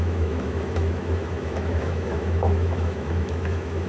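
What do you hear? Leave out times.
A steady low hum, the loudest thing heard, under a wooden spoon stirring thick tomato-and-onion masala in a pan.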